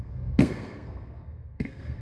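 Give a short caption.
Aerial fireworks shells bursting overhead in a long series of sharp bangs, each trailing off in an echo.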